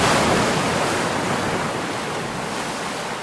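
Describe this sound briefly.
Ocean waves washing in.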